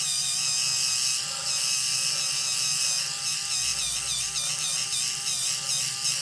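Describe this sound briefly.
Small electric motor of a Duvolle Radiance Spin Care System whining steadily as its spinning brush head works around the eye.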